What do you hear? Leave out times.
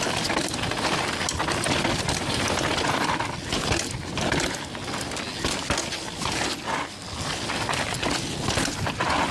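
Downhill mountain bike ridden over a rough trail: steady tyre and trail noise with frequent sharp knocks and rattles from the bike, and wind buffeting the GoPro's microphone.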